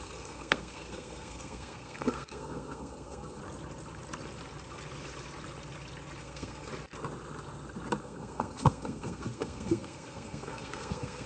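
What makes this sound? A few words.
puppy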